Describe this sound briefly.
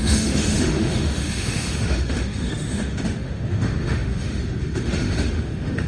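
Freight train cars rolling past.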